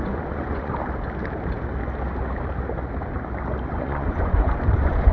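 Steady wind and sea-water noise at the shoreline, with no distinct event.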